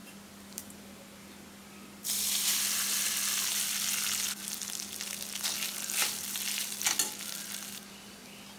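Tempering of mustard seeds and dals in hot oil in a steel kadai sizzling loudly as ingredients go in, about two seconds in. It is followed by a spatula stirring and scraping in the pan with lighter sizzling, which stops near the end.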